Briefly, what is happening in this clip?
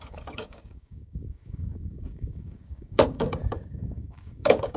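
Stones knocking and scraping as they are handled on rocky ground and dropped into a metal wheelbarrow.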